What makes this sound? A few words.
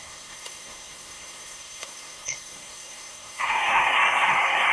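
shortwave radio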